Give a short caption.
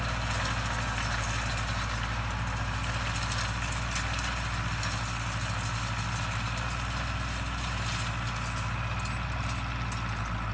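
Diesel engine of a Case International 844XL tractor running steadily while it pulls a rotary hay rake.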